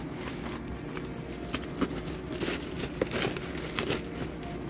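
Plastic packaging and bubble wrap being handled, crinkling, with scattered crackles. Near the end a short, louder pitched tone comes in.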